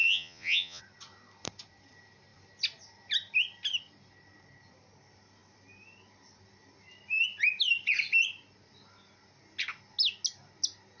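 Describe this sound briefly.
Male cucak ijo (green leafbird) singing in short, loud bursts of quick whistled and chattering notes, about six phrases separated by brief pauses.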